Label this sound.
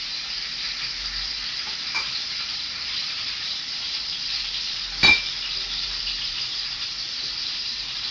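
frying pan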